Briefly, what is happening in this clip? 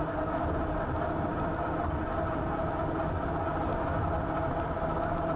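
The inside of a moving electric commuter train carriage: a steady running rumble with a constant hum running underneath, the train travelling at an even speed.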